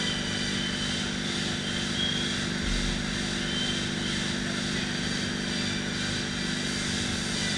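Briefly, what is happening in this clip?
Air-resistance rowing machines' fan flywheels whirring steadily as two rowers pull continuous strokes.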